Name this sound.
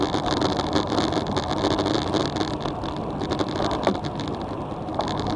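bicycle ride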